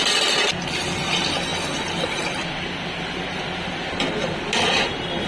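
Boiled chickpeas tipped off a steel plate into a metal pot, a rattling clatter of many small hits lasting under a second. Then a steady low hiss, with a click and a short clatter near the end.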